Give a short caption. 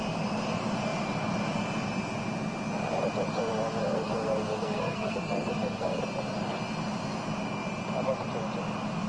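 An F-16 fighter's jet engine running at low power on the ground, a steady whine with a low rumble beneath.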